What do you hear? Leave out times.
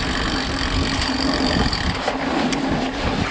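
Wind buffeting a GoPro's microphone as a mountain bike rolls along, with the knobby Maxxis tyres crunching on a gravel track.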